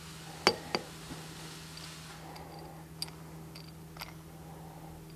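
A few light metal clinks and taps as a steel puller is set onto a tractor's final-drive drop box case, the sharpest about half a second in and fainter ones later.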